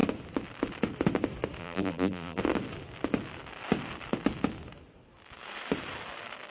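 Fireworks display: a rapid volley of loud bangs from bursting aerial shells, several a second. About four and a half seconds in it thins out into a softer hiss with a couple of single bangs.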